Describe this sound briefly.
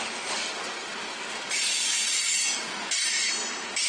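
Coal hopper cars of a freight train rolling past, the wheels clacking steadily over the rail joints.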